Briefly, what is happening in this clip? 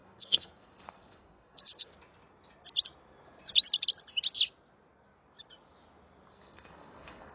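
European goldfinch singing.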